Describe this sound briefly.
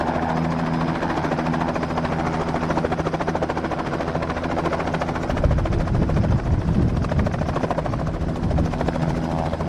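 Robinson R66 Turbine helicopter with a Rolls-Royce RR300 turboshaft, hovering low and setting down on its skids, its two-blade main rotor and turbine running steadily.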